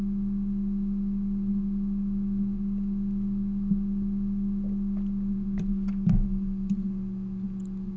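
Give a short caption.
A steady low hum with a fainter higher overtone, broken by a few faint clicks.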